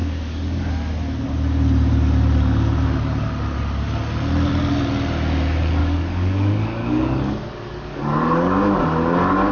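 Ferrari 488 Pista Spider's twin-turbo V8 running at low revs as the car rolls away, then accelerating hard about eight seconds in, the engine note climbing in pitch for about two seconds.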